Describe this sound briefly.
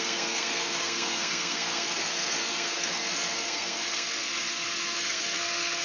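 A 7.5 kW three-phase electric hammer mill with a 3 mm screen running steadily under load, grinding woodchips into fine sawdust that is blown out through a flexible hose.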